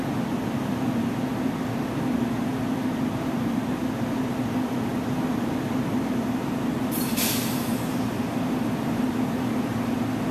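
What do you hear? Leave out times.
Seoul Line 1 Korail electric train standing at the platform with its doors open, its onboard equipment giving a steady low hum.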